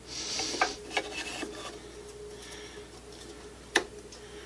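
Metal free-float handguard slid over the barrel nut against the AR-15 upper receiver to check its alignment: a short scrape followed by a few light metal clicks, with one sharper click about four seconds in.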